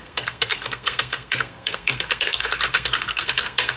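Fast typing on a budget Samini K13 USB keyboard: a quick, dense run of key clicks that starts about half a second in and stops near the end.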